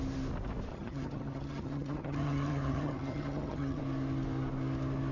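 Tour boat's engine droning steadily at speed, with the rush of water along the hull and wind on the microphone. The engine hum thins out about half a second in and comes back strongly a couple of seconds later.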